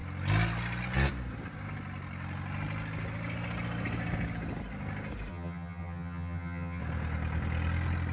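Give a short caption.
Engine of a tracked rice-sack carrier running loud under load as it crawls over rough ground, its pitch rising and falling with the throttle.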